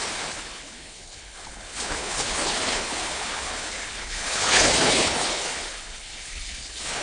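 Sea waves washing onto a beach, the surf swelling and fading every two or three seconds and loudest about four and a half seconds in.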